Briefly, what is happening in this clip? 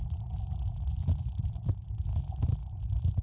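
Mountain bike riding over a gravel forest road: a heavy low rumble on the microphone with frequent clicks and rattles as the bike goes over the rough surface.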